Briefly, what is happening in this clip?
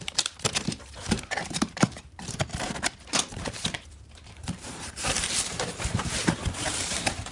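Packaging being handled while parts are unpacked: a plastic bag crinkling, a utility knife slitting packing tape on a cardboard box, and cardboard flaps and pulp egg-carton packing rustling. Irregular rustles and scrapes run throughout.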